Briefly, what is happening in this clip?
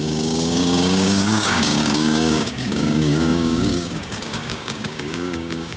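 Enduro motorcycle engine revving and pulling away, its pitch rising and dropping several times.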